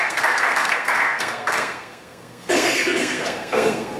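Audience applauding, dying away about two seconds in, followed by a short noise.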